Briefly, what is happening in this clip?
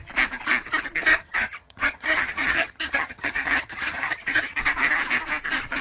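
A brood of ducklings peeping continuously, many rapid high peeps overlapping.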